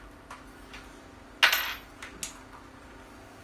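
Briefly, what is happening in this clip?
Hard clacks and knocks as the parts of a pulse rifle prop are handled on a wooden end table.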